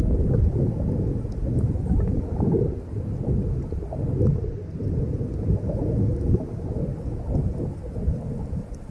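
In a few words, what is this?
underwater water noise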